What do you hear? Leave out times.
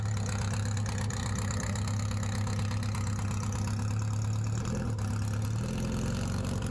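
Classic sports car engines running loudly at idle.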